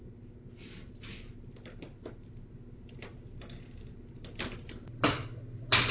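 A few faint clicks and knocks as a cabinet door is tried and does not open, then a run of loud gulps from drinking from a bottle near the end.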